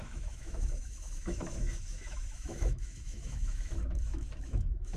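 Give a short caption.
Small boat on open water: a steady low rumble with wind buffeting the microphone and a few light knocks.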